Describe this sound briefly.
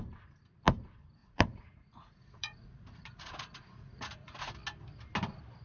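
Irregular knocking and tapping on wood.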